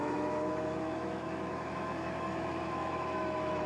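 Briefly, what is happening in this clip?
Liebherr 314 Litronic excavator running, its diesel engine humming under a hydraulic whine that wavers and slides slowly in pitch as the boom moves the man-basket.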